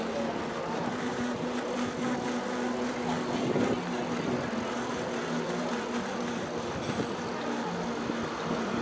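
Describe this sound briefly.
Steady rolling and wind noise of a moving bicycle ride, with a constant low hum underneath and a few light knocks.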